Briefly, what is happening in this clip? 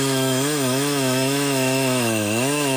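Big Husqvarna two-stroke chainsaw cutting into a trembesi trunk under load.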